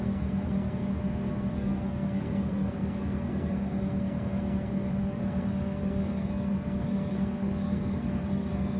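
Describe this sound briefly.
Cabin noise of a MAN Lion's City city bus: its engine runs with a steady low hum as the bus slows from moving in traffic to standing at idle.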